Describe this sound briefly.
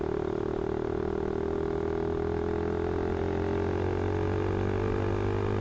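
Suzuki Satria FU's single-cylinder engine running steadily under way.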